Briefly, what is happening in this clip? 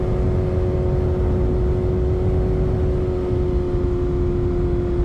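BMW S1000RR inline-four engine running at high, steady revs under way, with wind rushing over the microphone.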